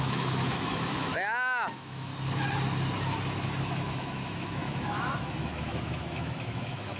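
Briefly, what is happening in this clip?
Heavy diesel lifting machinery running steadily.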